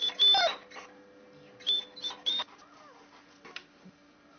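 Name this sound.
puppy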